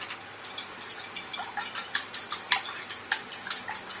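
A raw egg being beaten with a utensil in a glass bowl: irregular clinks of the utensil against the glass with a wet slapping of the egg, coming faster and louder about a third of the way in.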